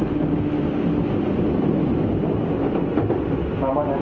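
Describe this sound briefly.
Tokyu 8500 series electric train accelerating away from a station, heard from inside the car.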